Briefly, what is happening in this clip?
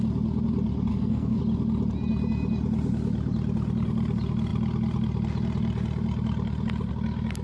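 Chevrolet 4.8-litre LS V8 idling steadily, its exhaust running through a catalytic converter on each side into a single pipe with no muffler.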